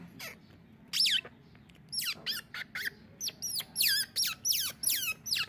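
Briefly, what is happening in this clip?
Baby otter pup squeaking over and over.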